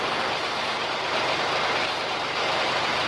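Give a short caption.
Scania 94D fire engine's diesel engine idling steadily while the truck stands still.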